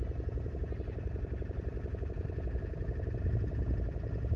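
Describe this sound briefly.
Motorboat engine running steadily under way: a fast, even engine beat over a deep low rumble.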